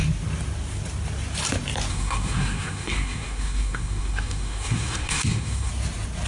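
Panini Adrenalyn XL trading cards being handled and flipped through, giving faint scattered clicks and slides of card on card, the loudest pair about five seconds in.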